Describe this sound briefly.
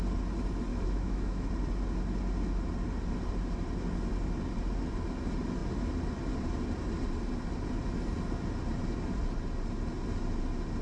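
Car driving along at a steady pace, with a continuous low rumble of engine and tyres on the road.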